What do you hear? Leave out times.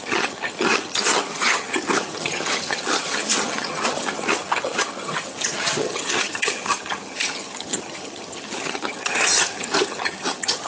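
Close-miked biting and chewing of crispy-battered fried chicken, the crust crunching and crackling in irregular bursts.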